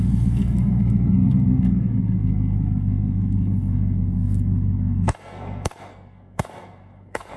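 Chevrolet Silverado pickup's engine running steadily, then stopping suddenly about five seconds in. Four sharp clicks follow, about two-thirds of a second apart.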